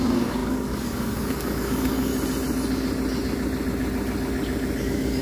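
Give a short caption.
An engine, just started, running at a steady idle with an even drone.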